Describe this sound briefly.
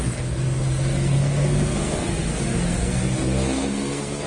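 Road traffic: a vehicle engine hums steadily.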